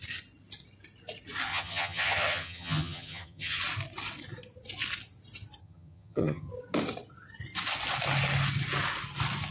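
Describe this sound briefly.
Hands squeezing and crumbling wet red dirt in a basin of water: sloshing, squelching and gritty crumbling in irregular handfuls.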